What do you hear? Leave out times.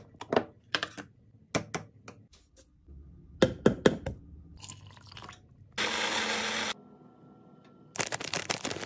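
Close-up ASMR sounds of making breakfast: fabric rustling, a spoon scooping powdered oats into a plastic blender cup, and many taps, knocks and scrapes of utensils and containers.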